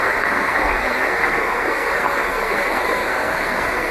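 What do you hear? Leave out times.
The Jemez River rushing over rocks in a shallow riffle.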